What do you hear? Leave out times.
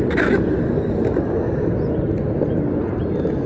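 Skateboard wheels rolling and carving across a concrete bowl, a steady rumble that holds throughout, with a few sharp clacks of the board.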